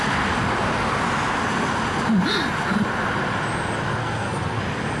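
Steady road traffic passing on a multi-lane road, with a brief voice about two and a half seconds in.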